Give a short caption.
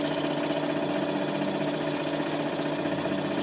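Super 8 film projector running: a steady mechanical whirr with an even hum, unchanging throughout.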